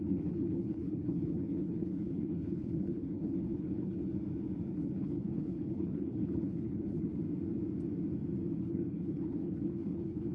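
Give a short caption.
Steady cabin noise inside a Boeing 737-800 in flight: a low, even rumble of airflow and its CFM56-7B engines heard from a window seat over the wing.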